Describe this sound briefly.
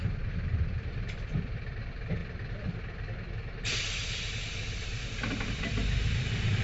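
Mercedes-Benz LO-914 minibus heard from inside the cabin.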